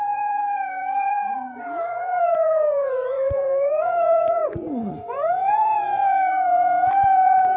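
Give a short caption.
Dog howling.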